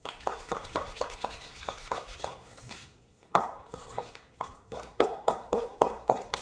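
Metal utensil stirring a moist crab cake mixture in a stainless steel mixing bowl: repeated clicks and scrapes against the bowl, a few a second, with a short pause about two and a half seconds in followed by one louder knock.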